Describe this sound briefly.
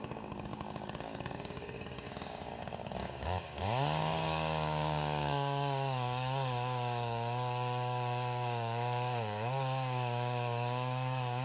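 G660 chainsaw, a large two-stroke clone of the Stihl MS660, running at full throttle cutting through logs, its pitch dipping briefly as the chain bites.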